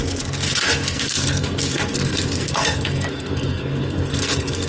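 A scatter of light clicks and clinks, about six in all, as a steel tape measure is handled against the wire basket and liner of a portable fridge compartment, over a low steady hum.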